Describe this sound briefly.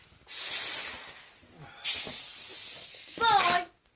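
A child blowing into a balloon: three long hissing breaths with short pauses between.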